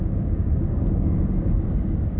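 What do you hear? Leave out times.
Steady low rumble of a car cruising at highway speed, heard from inside the cabin: tyre and road noise with the engine running underneath.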